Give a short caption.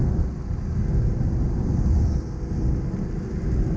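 Inside the cab of a Nissan Navara D40 pickup on the move: a steady low rumble of engine and road, with a couple of even engine tones running through it.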